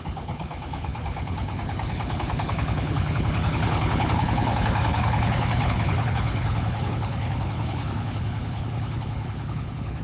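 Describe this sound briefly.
The single-cylinder diesel engine of a boat-hulled paddy-field tractor running steadily on the move.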